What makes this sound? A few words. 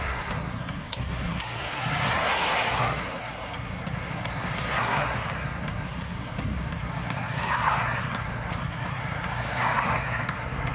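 passing cars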